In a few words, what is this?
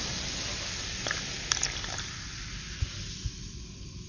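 pouring liquid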